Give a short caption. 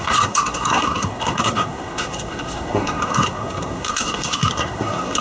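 Light clicks and scrapes of fingers working a plastic ribbon-cable connector free and handling a plug-in circuit board. They come as scattered clusters of small ticks.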